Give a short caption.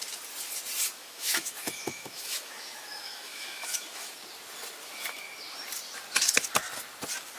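A wooden stick striking and jabbing into sandy soil while wooden stakes are worked into the ground.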